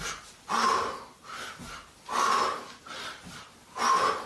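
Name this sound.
breathing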